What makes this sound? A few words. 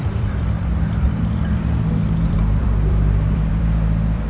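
engine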